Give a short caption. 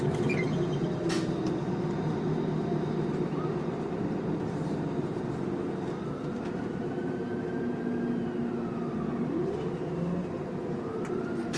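A 2017 NovaBUS LFS bus's Cummins L9 diesel engine running as the bus drives, heard from inside the cabin.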